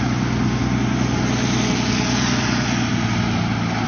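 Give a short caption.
Heavy diesel earthmoving machinery running continuously under work.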